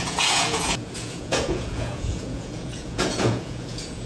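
Dishes and cutlery clattering a few times on a restaurant table, the loudest clatter about half a second in, over a low steady hum.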